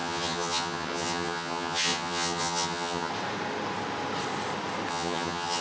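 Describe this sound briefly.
Butcher's knife cutting and working a block of raw wagyu tougarashi on a plastic cutting board: soft wet squishes of meat being handled.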